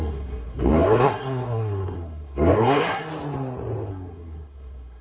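Proton Waja's four-cylinder engine revved in quick throttle blips through a cat-back exhaust with its valve open: the revs fall from one blip, then rise and fall twice more about a second and a half apart, before settling back to a steady idle that grows quieter.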